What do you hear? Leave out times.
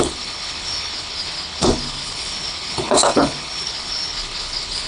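Handling knocks and clicks from a cast-iron Hubley mechanical coin bank being opened up.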